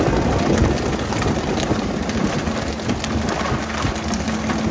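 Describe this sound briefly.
Pole-and-line tuna boat's engine running under a steady hiss of water spray from the boat's sprinklers splashing onto the sea surface.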